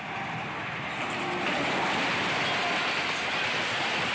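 Express passenger train behind an HBU-20 diesel locomotive passing close at speed. The noise builds as the locomotive reaches the microphone about one and a half seconds in, then holds as a steady loud rush of the coaches going by.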